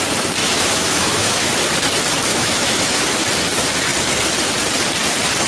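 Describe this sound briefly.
Heavy rain falling steadily, a dense even hiss of drops.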